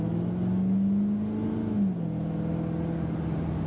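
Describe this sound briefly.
Carbureted engine of a 1984 Chevrolet K20 pickup, heard from inside the cab while driving.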